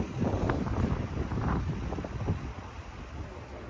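Wind on the phone microphone: a steady low rumble, with a few faint knocks from the phone being handled as it moves.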